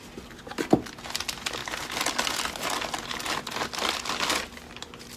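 New motorcycle rocker switches being unpacked: a cardboard box and plastic packaging being handled and opened, with irregular crinkling and rustling. There is a light knock about half a second in and another near the end.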